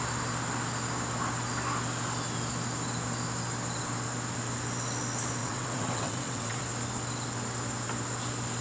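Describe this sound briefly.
Garden crickets chirping steadily, a continuous high-pitched trill over a dense chorus.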